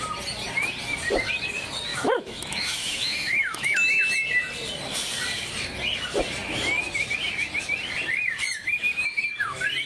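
Caged songbirds singing: rapid strings of chirps and whistled sweeps, with one brief steady whistle near the middle.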